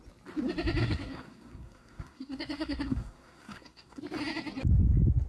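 Livestock bleating three times, each call a wavering cry about a second long. A little after four and a half seconds in, a loud low rumble takes over.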